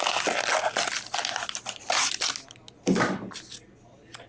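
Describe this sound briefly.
Plastic shrink-wrap crinkling and tearing as a sealed trading-card mini box is unwrapped by hand, in two spells of crackling.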